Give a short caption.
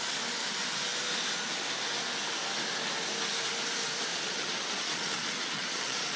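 Several vintage Tri-ang 00 gauge model trains running on metal track: a steady rumble of wheels on the rails with a faint, even motor whine.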